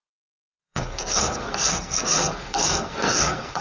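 Hand-cut rasp stroking back and forth across a slab of water buffalo horn held in a vise, thinning it down. The strokes start about a second in and come about two a second, each a short, gritty rasp.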